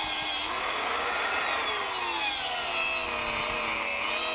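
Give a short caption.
Angle grinder with a diamond disc running and rubbing against a car tyre's rubber tread.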